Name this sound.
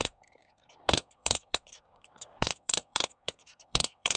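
gunfire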